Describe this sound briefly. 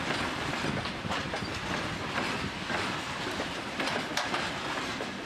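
Freight train of open gondola wagons rolling past, the wheels clicking over the rail joints in a steady clickety-clack.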